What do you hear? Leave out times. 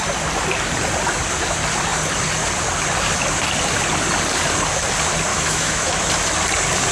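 Creek water flowing steadily.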